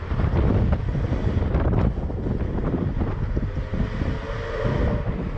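Wind buffeting the microphone over the low rumble of a car driving slowly along a street.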